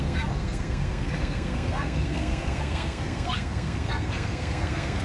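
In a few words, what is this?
road traffic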